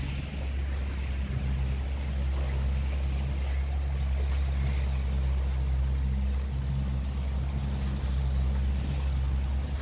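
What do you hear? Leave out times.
Motorboat engine running steadily underway, a low drone, with wind buffeting the microphone and water rushing and splashing past the hull.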